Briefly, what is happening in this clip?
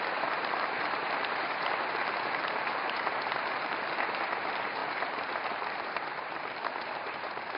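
Large audience applauding steadily.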